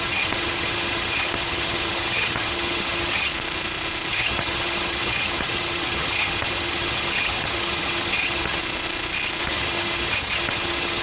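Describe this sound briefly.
Steady electrical hum and hiss with faint regular ticking, the kite-borne camera's own running noise picked up by its microphone.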